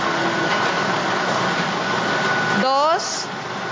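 Steady mechanical whirring of a lottery ball-drawing machine running while the second ball is drawn.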